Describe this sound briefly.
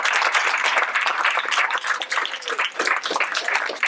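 A small audience applauding, many hands clapping at once in a dense patter.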